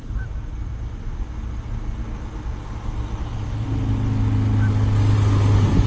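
Fire engine approaching along the road and driving past: its engine grows steadily louder, with a steady low drone loudest about five seconds in, then falls away as it goes by near the end.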